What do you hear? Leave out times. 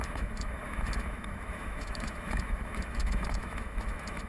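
Mountain bike riding fast down a dirt-and-stone trail, heard through a camera mounted on the bike: a steady low rumble from tyres on dirt, with constant small clicks and rattles from the bike over rough ground.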